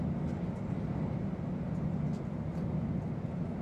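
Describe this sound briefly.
Steady running noise of a Nozomi Shinkansen bullet train at speed, heard inside the passenger cabin: an even rumble and hiss.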